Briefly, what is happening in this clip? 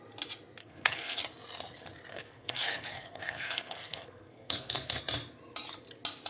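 A metal spoon stirring rice and water for pilaf in a stainless steel pot, swishing and scraping through the liquid.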